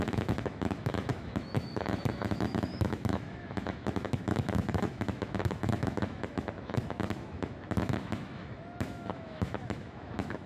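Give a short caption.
Fireworks on the banner hung beneath a paper hot-air balloon are going off.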